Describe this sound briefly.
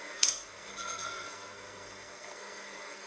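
Electric hand mixer running in a stainless steel bowl, with a steady motor hum.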